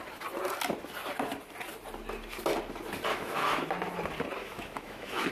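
Cardboard shipping box being opened by hand: flaps rustling and scraping, with several sharp clicks and knocks as the contents are handled.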